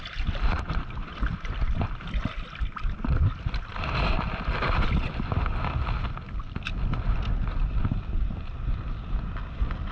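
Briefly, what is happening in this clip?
Strong wind buffeting the microphone in uneven gusts, over shallow seawater splashing and lapping.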